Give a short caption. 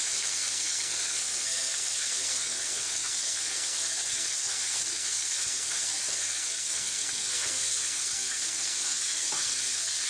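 A pot of vegetable soup boiling on the hob, a constant bubbling hiss, while a wooden spoon stirs potato flakes into it. A low steady hum sits underneath.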